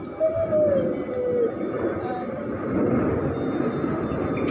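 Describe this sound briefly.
Background din with distant voices and repeated short high chirps.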